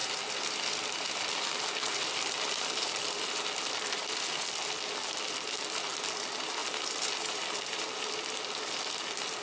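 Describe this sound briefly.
T-bone steak and gravy sizzling in a hot cast-iron skillet: a steady sizzle with scattered small pops and crackles.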